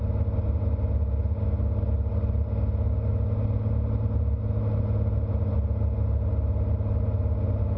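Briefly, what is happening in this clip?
Single-engine propeller light aircraft in flight, its engine and propeller droning steadily, heard from inside the cockpit.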